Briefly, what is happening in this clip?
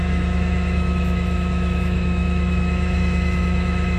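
Dodge Ram 5500 wrecker's engine running at a steady, raised speed.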